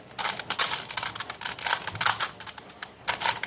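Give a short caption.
Plastic face-turning octahedron puzzle being turned by hand.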